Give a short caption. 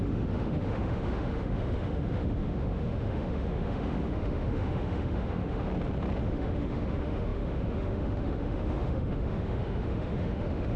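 Yamaha MT-07's parallel-twin engine running steadily while riding at cruising speed, with wind buffeting the microphone.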